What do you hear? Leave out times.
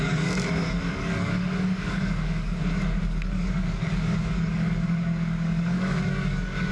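Hobby stock race car engine running steadily at racing speed, heard from on board the car.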